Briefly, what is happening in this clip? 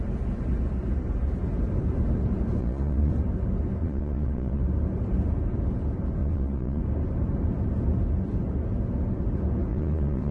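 Steady low rumble of a car driving on an open road, heard from inside the cabin: engine and tyre noise at a constant cruising speed.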